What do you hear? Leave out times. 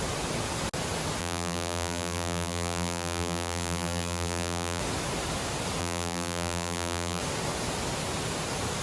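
Waterfall pouring: a loud, steady rush of falling water.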